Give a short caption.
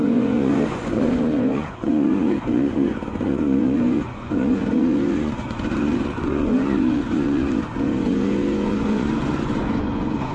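Dirt bike engine revving up and down over and over.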